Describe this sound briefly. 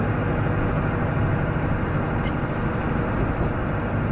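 Detroit Diesel Series 50 inline-four diesel engine of a New Flyer D40LF transit bus running, heard up close to the engine.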